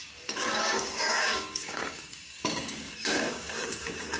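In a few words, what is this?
spoon and pan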